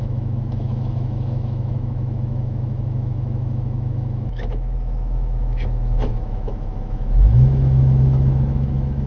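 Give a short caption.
Class A motorhome's engine and road noise heard inside the cab while driving.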